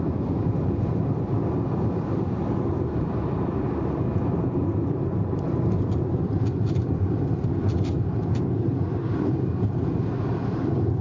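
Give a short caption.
Steady cabin noise of a 2011 Hyundai Elantra cruising at about 80 mph: tyre, wind and engine noise.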